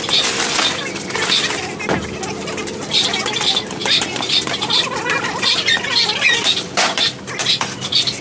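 Small birds chirping over and over in short, high calls, with a few sharp clicks or knocks scattered among them.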